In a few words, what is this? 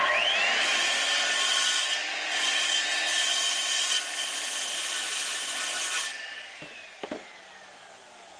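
circular saw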